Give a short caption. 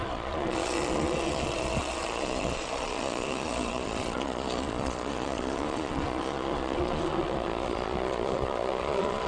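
Mountain bike rolling fast on asphalt: a steady whirring hum from the wheels that slowly rises in pitch as the bike picks up speed, over low rumble from wind on the microphone.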